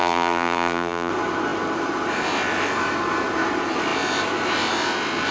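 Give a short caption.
A wooden knife handle rubbed by hand with an abrasive pad: a run of about a dozen short, soft strokes.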